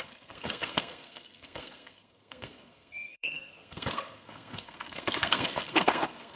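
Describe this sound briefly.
Downhill mountain bikes rattling and clattering over roots and dirt as riders pass close by, in two bouts.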